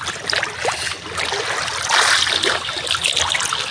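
Shallow muddy water sloshing and splashing as someone wades through it, with one louder splash about two seconds in.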